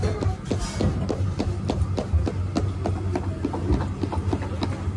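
Palms patting bhakri dough flat on a floured wooden board in a steady rhythm, about three sharp pats a second, a little softer in the second half.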